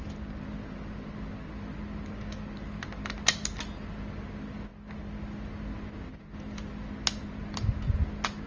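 Torque wrench tightening the intake bolts of a Honda CR85R two-stroke engine to about 6, with a few sharp clicks: a cluster a little over a third of the way in and two more near the end. Under it runs the steady hum of a shop fan.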